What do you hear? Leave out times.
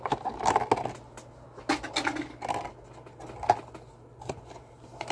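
Cardboard and plastic packaging of a trading-card collection box being handled and pulled apart: scattered light taps, clicks and rustles as the contents are worked free.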